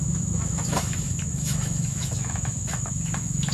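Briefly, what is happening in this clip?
Insects chirring in a steady high drone, over a low hum, with scattered light clicks and taps.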